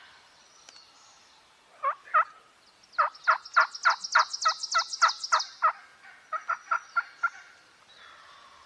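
Turkey calling in a series of sharp, evenly spaced notes: two, then a run of about a dozen at roughly four or five a second, then five more.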